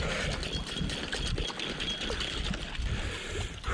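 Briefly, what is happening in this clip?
Wind buffeting the microphone over small waves lapping against a rocky shoreline.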